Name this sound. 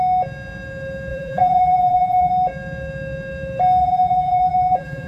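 crossing alarm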